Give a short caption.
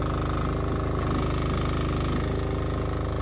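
HT08 mini excavator's engine running steadily, with a higher whine that comes and goes several times.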